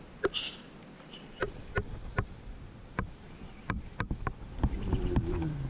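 Sharp clicks and taps at irregular intervals, about one every half second to a second, from a baitcasting rod and reel as a jig is let down and worked, over a faint steady buzz.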